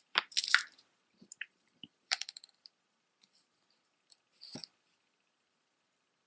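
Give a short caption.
Metal necklace chain and silver-tone pendants being handled, with short scattered clinks and rustles.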